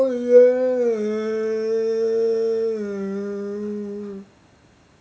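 A man's voice holding one long wordless sung note, which steps down in pitch twice and stops abruptly about four and a half seconds in.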